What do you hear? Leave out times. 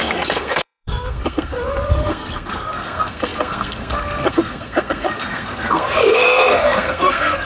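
Chickens clucking while they peck azolla from a hand through wire mesh.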